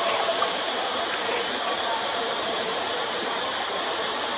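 Steady high-pitched drone of forest insects, with a few faint short calls early on.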